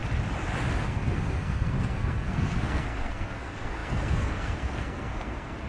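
Wind buffeting the microphone in uneven gusts over a steady hiss of sea waves.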